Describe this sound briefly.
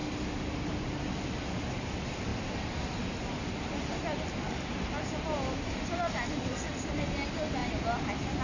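Indistinct background chatter over a steady hum of store noise.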